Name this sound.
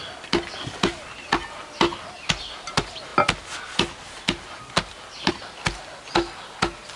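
cleaver chopping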